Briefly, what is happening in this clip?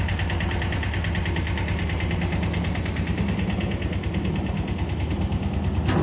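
Engine idling steadily with a fast, even beat.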